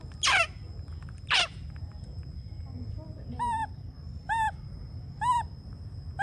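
Animal calls: two sharp squeaks that sweep steeply down in pitch, a second apart, followed by four clear, evenly spaced coo-like calls about one a second.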